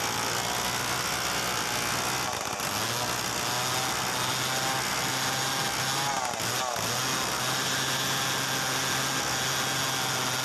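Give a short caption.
Two-stroke chainsaw running at high revs as it rips lengthwise through a mahogany log.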